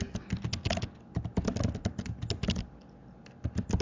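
Computer keyboard typing: a quick run of faint key clicks as a phrase is typed out, with a brief pause near the end.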